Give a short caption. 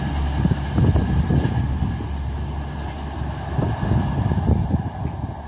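Express train's coaches rumbling and clattering over the rails as they run past and recede.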